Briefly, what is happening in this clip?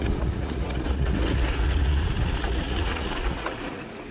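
Wind buffeting the microphone of a moving bicycle, a low rumble over the rolling noise and small ticks of the bike.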